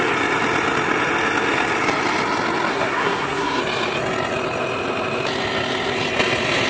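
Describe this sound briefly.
Hose-fed handheld gas torch burning steadily, its flame playing into a tin-can crucible to melt a small button of silver-gold metal.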